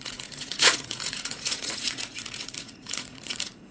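Foil baseball card pack wrapper being torn open and crinkled: a dense crackling with one sharp rip about a second in, dying down near the end.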